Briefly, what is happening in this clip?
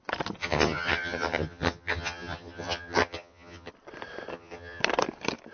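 Thin clear plastic bag crinkling and crackling irregularly as hands open it and handle it.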